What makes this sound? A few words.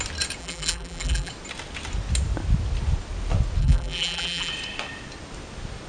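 camera shutter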